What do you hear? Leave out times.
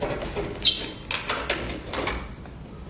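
Piano accordion played percussively: irregular clicks, knocks and short sharp bursts rather than held notes, coming in dense clusters with quieter gaps between.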